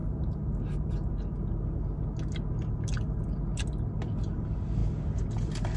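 Close-up chewing and lip smacking while eating fried vegan food dipped in ranch, with many short wet clicks, over a steady low hum.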